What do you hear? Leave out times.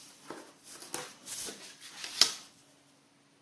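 A felt-tip marker drawn across paper in two faint hissing strokes.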